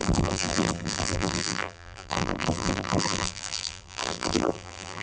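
Socket ratchet wrench clicking as it turns a terminal nut on a distribution bus bar: two runs of quick clicking with a short pause between, then a couple of louder clacks about a second before the end.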